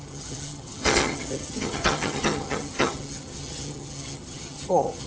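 Rice frying in a hot steel frying pan, sizzling, while a metal ladle strikes and scrapes the pan. A run of sharp clatters comes between about one and three seconds in.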